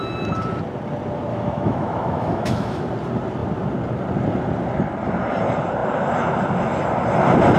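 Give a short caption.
Jet airliners landing, their engines making a steady, loud rushing noise.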